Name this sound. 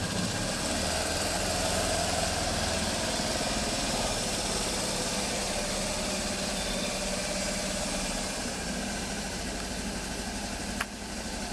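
scooter engine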